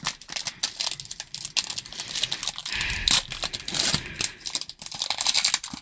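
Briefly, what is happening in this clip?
Foil wrapper of a Panini Capstone baseball card pack being crinkled and torn open by hand.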